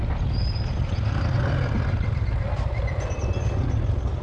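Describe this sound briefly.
Motor scooter riding along a street: a steady low rumble of engine, road and wind noise, with a few brief sharper sounds from passing traffic.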